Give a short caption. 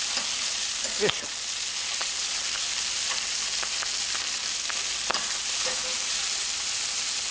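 Bone-in chicken legs searing in olive oil over high heat in a cast-iron pot: a steady sizzling hiss as the skin browns, with a few light clicks of a carving fork against the pot as the pieces are turned.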